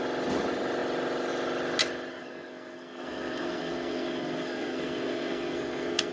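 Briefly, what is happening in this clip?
Wood fire burning in a cut-open steel drum.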